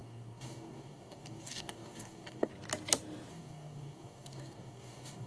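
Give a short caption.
A flexible 3D-printer build plate being handled and flexed.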